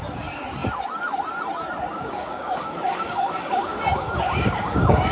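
Emergency-vehicle siren in a fast yelp, its pitch sweeping down and back up about three times a second.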